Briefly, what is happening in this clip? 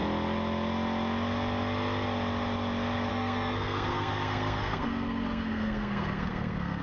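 Chevrolet Camaro dirt-track stock car's engine held at full throttle.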